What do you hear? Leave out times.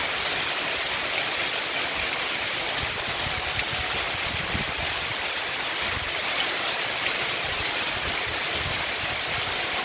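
Heavy rain pouring steadily onto a paved street and trees, a dense even hiss.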